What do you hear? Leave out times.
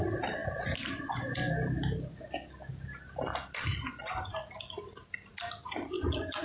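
Close-miked chewing of crispy fried vegetable fritters (bakwan): crunching with wet mouth clicks and smacks.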